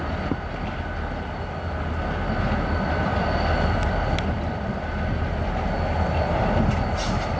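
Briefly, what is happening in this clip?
Reading and Northern GP39RN diesel locomotives hauling a passenger train draw closer and pass by. The engines run with a steady low rumble, growing louder as the train nears. The wheels click over rail joints and switches and squeal faintly as the coaches roll past.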